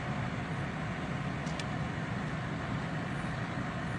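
Steady low rumbling noise, with one short sharp click about one and a half seconds in.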